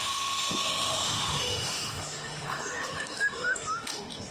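A motorcycle's electric radiator cooling fan whirring, then winding down and going quiet about one and a half seconds in. Birds chirp after it, and there is a sharp click near the end as the ignition key is turned.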